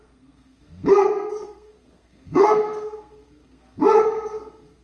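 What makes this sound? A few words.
dog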